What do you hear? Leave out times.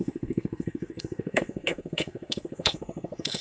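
A small engine running steadily with an even, rapid chugging.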